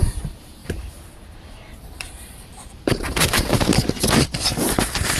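Handling noise: a couple of clicks early on, then, from a little past halfway, a dense run of rustling, knocks and scrapes as tools and camera are moved about.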